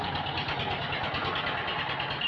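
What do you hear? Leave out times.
Road traffic, with a motor vehicle's engine running steadily close by and short sharp sounds scattered over it.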